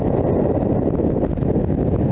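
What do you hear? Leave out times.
Rushing wind on a helmet-mounted camera's microphone, mixed with the snowboard sliding over snow during a fast descent. It is a loud, steady, low rumble.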